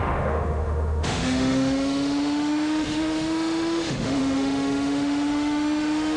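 A jet passing with a falling whoosh. About a second in, it cuts sharply to a Honda CBR1100XX Blackbird's inline-four engine accelerating hard, its pitch climbing steadily. The pitch drops briefly at a gear change about three and a half seconds in, then climbs again.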